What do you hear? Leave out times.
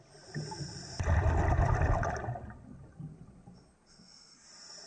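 Scuba diver breathing through a regulator underwater: a short high hiss of the regulator on each inhale.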